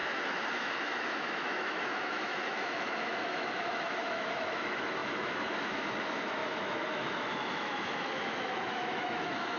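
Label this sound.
subway train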